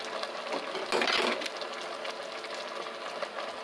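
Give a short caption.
Steady hum over a simmering pot of soup.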